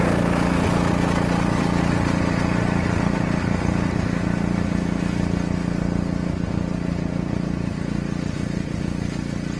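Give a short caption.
Pickup truck towing a running tow-behind mower.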